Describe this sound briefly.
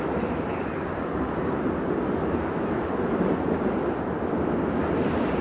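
Steady blizzard wind, a dense rushing noise that slowly grows a little louder.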